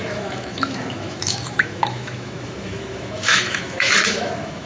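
A hand stirring and squeezing wet sprouted beans in a steel bowl of water to wash them, with soft squishing and dripping. A few light clicks and taps come in the middle and about three and a half to four seconds in.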